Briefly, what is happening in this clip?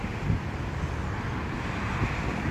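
Steady outdoor background noise: a low rumble under an even hiss, with a few faint knocks.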